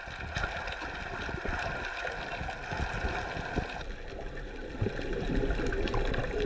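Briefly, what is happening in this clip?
Underwater sound picked up by a snorkeler's camera: moving water with a steady hum of several tones and faint scattered clicks.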